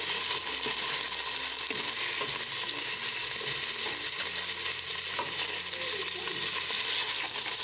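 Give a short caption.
Chicken pieces frying in hot oil in a pot, a steady loud sizzle as they brown, with a few light knocks as pieces are lifted out.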